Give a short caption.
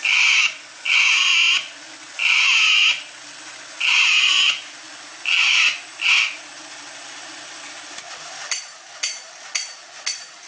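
Vintage mechanical clapping-monkey toys running.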